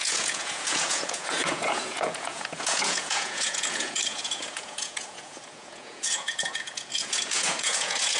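Small hard clicks and light metallic clatters as a new Decora wall switch and a screwdriver are handled, with a short quiet pause a little past halfway.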